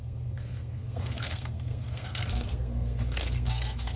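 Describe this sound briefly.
Loose parts rattling and clicking inside a BenQ MH741 DLP projector as it is lifted and tilted.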